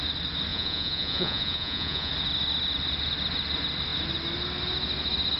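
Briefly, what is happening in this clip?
Insects chirring in a steady, high-pitched continuous trill, faint.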